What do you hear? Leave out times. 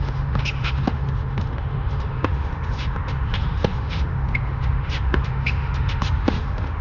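Tennis rally on a hard court.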